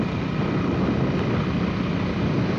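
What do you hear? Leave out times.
Steady engine and road noise from a moving vehicle, with a constant low hum throughout.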